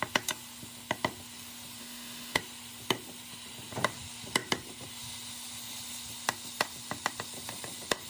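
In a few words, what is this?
frying meat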